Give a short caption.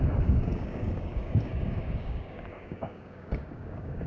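A car or truck approaching and driving past close by.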